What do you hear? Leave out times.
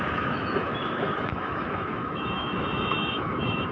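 Motor scooter riding along a busy road: steady engine, road and wind noise.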